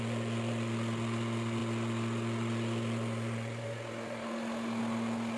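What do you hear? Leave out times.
Small DC motor fan of a homemade PVC-pipe fan heater running.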